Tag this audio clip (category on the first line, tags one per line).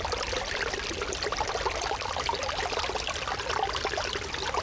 Soundscapes > Nature
field-recording
foley
gentle
outdoor
soundscape
stream